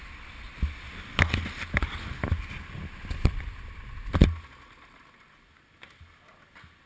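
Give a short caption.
Go-kart ride heard through a helmet-mounted action camera: a steady rush of the kart running.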